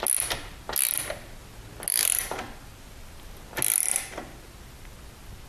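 Socket ratchet clicking in four short strokes as a bolt on the motorcycle's exhaust is tightened down. There is a longer pause before the last stroke.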